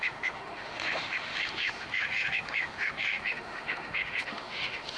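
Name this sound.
duck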